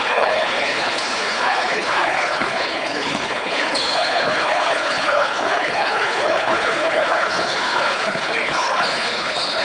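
Crowd chatter filling a reverberant gymnasium, with a basketball being dribbled on a hardwood court. A few short, high sneaker squeaks on the floor come about three and a half seconds in and again near the end.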